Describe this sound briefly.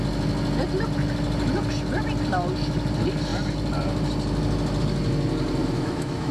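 Campervan engine and road noise heard from inside the cab while driving: a steady drone.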